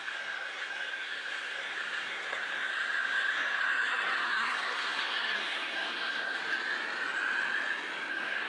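HO-scale model diesel locomotive and freight wagons running past close by: a high motor whine that wavers up and down in pitch over the rattle of wheels on the rails, swelling as the train passes and easing off near the end.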